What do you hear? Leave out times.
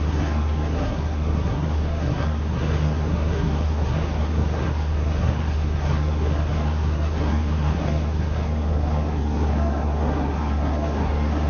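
Motor of a 17-foot aluminium flat-bottom boat running steadily at planing speed, with wind and water rushing past.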